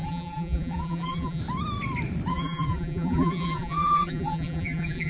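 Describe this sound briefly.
Infant macaque crying.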